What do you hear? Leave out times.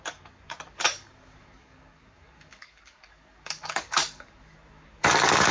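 Golden Eagle M4A1 gas blowback airsoft rifle firing: a single shot.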